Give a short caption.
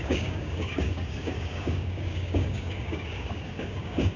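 Empty iron-ore gondola wagons of a freight train rolling past close by: a steady low rumble of steel wheels on rail, with a constant irregular run of clicks and clanks from the wheels and running gear.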